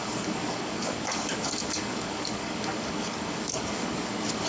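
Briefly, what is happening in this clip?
Scattered small plastic clicks and taps from gloved hands working the fittings on top of a car's fuel pump module, pulling off the plastic protective caps.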